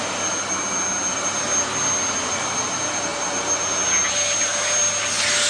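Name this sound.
vacuum cleaner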